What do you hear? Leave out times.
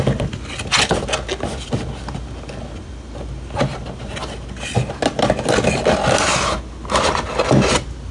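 Funko Pop cardboard window box being opened by hand: scattered clicks, taps and plastic crinkling as the top flap is lifted and the clear plastic insert holding the vinyl figure is slid out.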